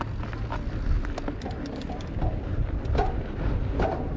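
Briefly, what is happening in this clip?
Mountain bike riding over a dirt trail: steady rolling and rushing noise, broken by many sharp, irregular clicks and rattles.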